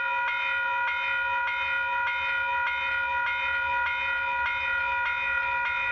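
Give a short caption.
Level crossing warning bell ringing continuously in even, rapid strokes.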